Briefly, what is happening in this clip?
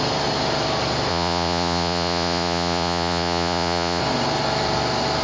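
Cincinnati Lamb FTV5 five-axis milling machine running as its swivelling spindle head traverses: a steady mechanical hum with a constant high whine and a lower steady tone.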